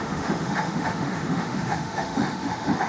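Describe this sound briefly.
Steam-hauled train of carriages running past, wheels clicking over the rail joints, with a steady hiss of steam. The sound fades steadily as the train draws away.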